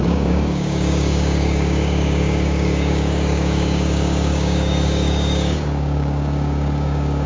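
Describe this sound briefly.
Honda EU2000i inverter generator's single-cylinder four-stroke engine running steadily just after being started, an "old school racket".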